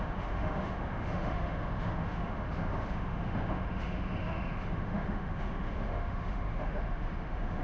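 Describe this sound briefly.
Interior running noise of a moving 81-760/761 Oka metro car: a steady loud rumble of wheels on rails with some clattering over the track.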